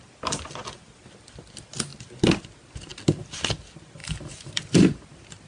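Hands handling satin ribbon, its spool and cardstock on a craft mat: scattered short paper rustles and light taps, with one loud knock about five seconds in. Scissors are picked up near the end to cut the ribbon.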